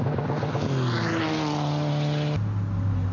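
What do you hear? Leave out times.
Twin-turbocharged Toyota Estima minivan's engine being driven hard on a race circuit.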